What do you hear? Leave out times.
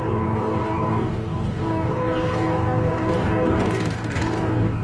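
Freight diesel locomotive's air horn sounding a steady chord in long blasts.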